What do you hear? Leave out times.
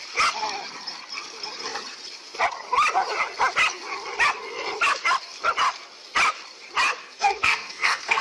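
Several dogs barking at a rearing snake: a rapid, continuous run of sharp barks, often overlapping.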